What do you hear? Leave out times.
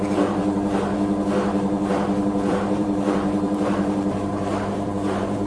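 Samsung automatic washing machine running its cycle: a steady low hum with a quick, even pulsing over it.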